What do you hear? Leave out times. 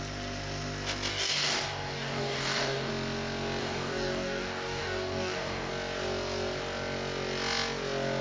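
Electric bench polisher running steadily, a steel hammer head held against its spinning sisal buffing wheel loaded with black polishing compound. A few short hissing rasps come when the metal is pressed harder into the wheel.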